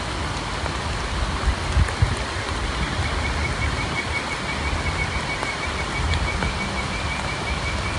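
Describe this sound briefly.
Steady rain falling on a pond's water surface, a dense patter with scattered single drops.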